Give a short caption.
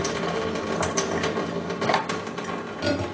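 A thin stream of reverse-osmosis-filtered water runs from a filter tap into a wine glass and a stainless steel sink, with a few clinks of glass.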